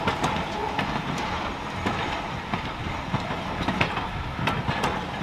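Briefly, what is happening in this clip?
Class 37 diesel-electric locomotive pulling a train of coaches away.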